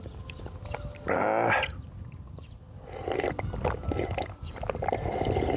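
Ramen noodles being slurped and chewed, with wet clicks and smacks, from about two and a half seconds in. About a second in there is a short vocal sound from the eater.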